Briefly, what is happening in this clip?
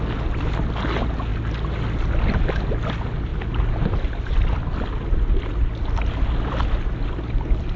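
A kayak's small motor running steadily with a low hum.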